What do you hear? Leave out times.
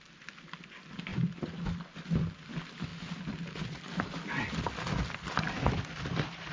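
Mountain bike climbing wet limestone steps: repeated knocks and clatter of the tyres and bike on the rock, with hissing tyre and trail noise. Over it comes the rider's hard breathing from the effort.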